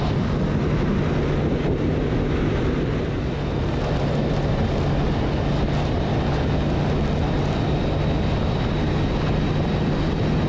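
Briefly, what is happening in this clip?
Motorcycle riding at road speed: a steady engine hum under loud wind rushing over the microphone.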